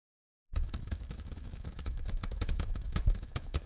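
Rapid, irregular clicking that breaks off to dead silence for under a second just after the start, then resumes; near the end the clicking gives way to steady outdoor street noise.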